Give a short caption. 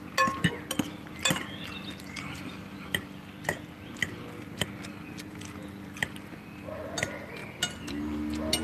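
Metal forks clinking and scraping against a glass salad bowl and a plate while eating.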